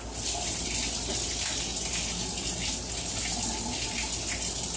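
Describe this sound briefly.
Kitchen sink faucet running hot water in a steady hiss.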